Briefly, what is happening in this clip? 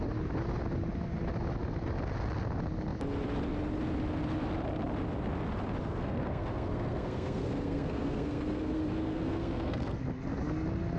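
Dirt bike engine running under throttle as it is ridden, with wind noise on the microphone.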